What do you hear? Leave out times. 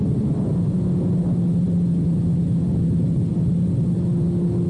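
2006 Suzuki GSX-R1000's inline-four engine through a full carbon/titanium Yoshimura exhaust, running under way at a steady cruise.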